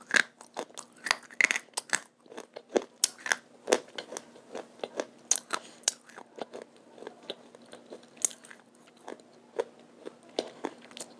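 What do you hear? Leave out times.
A person biting and chewing brittle white pieces coated in multani mitti (Fuller's earth) paste, with irregular sharp crunches throughout.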